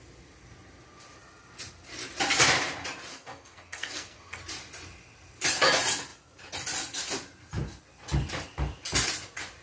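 Metal kitchen utensils and pans clattering in several loud bursts, with a few dull knocks near the end, as someone rummages for a ladle.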